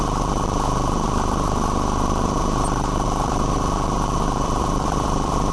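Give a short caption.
Steady, unchanging machine hum with several constant tones, like an engine running at idle.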